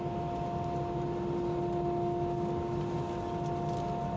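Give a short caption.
Jet airliner cabin noise while taxiing: a steady low rumble from the underwing engines at low power, with a steady multi-tone whine that holds level.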